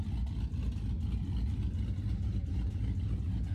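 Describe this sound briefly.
A car engine running loud and close, its exhaust pulsing low.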